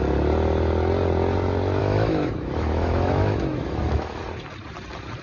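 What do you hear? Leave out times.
An engine starts and runs at a steady idle.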